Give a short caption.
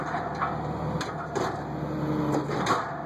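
Cotton module builder packing cotton.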